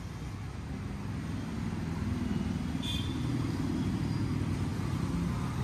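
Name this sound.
traffic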